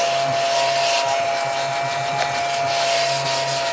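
A small strawberry-shaped desk vacuum running with a steady whine, sucking up scratch-card shavings from the table.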